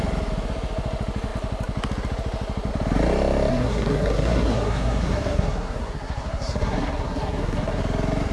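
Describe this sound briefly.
Honda CRF300 Rally's single-cylinder engine being ridden slowly over a rough dirt track.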